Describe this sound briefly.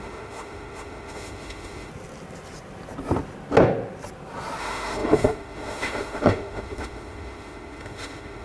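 A plastic inner fender liner being handled and its fasteners started by hand: faint rubbing and rustling with about six sharp clicks and knocks.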